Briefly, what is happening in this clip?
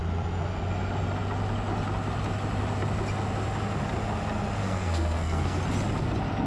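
Heavy diesel earthmoving machinery running hard, its engine note shifting several times.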